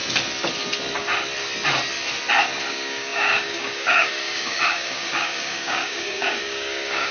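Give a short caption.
A Yorkshire terrier and an English bulldog playing.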